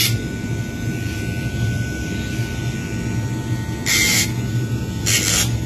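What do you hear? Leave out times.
Dremel rotary nail grinder running with a steady high whine. Short rasping bursts come in clusters as the spinning sanding drum touches a puppy's toenail, and the whine dips briefly at each touch.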